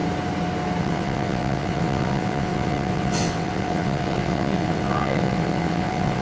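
Steady kitchen hum and hiss, with a constant tone held under it, and one short sharp click about three seconds in.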